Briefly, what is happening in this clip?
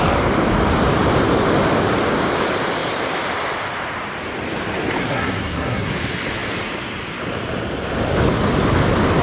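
Sea surf on a pebble beach.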